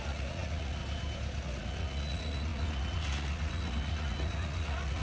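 A large engine running steadily, a low pulsing hum, with voices in the background.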